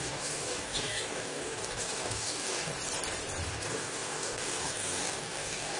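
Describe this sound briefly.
Boiled black chickpeas (kala chana) sizzling and bubbling in a tomato-and-spice masala in a kadhai as they are stirred with a wooden spatula: a steady, even crackling hiss, with a few low knocks of the spatula against the pan.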